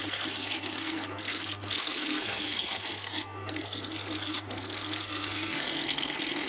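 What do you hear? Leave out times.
Gouge cutting into a large wooden blank spinning on a wood lathe: a continuous rough shearing hiss of shavings coming off.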